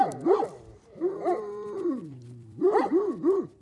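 Caucasian shepherd dogs barking: two barks at the start and three quick barks near the end, with a longer drawn-out call between them that falls in pitch.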